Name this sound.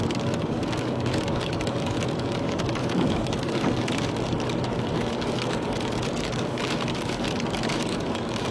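rain on car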